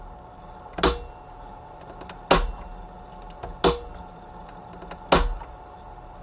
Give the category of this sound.
Sound effects > Other mechanisms, engines, machines